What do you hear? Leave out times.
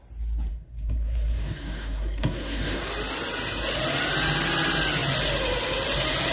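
Volkswagen 70 A car alternator spun up fast while generating into a small test bulb, with its voltage regulator bypassed. It makes a whine with a rushing fan hiss, steady for most of the run.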